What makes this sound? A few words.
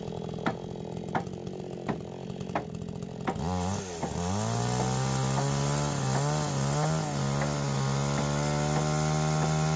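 chainsaw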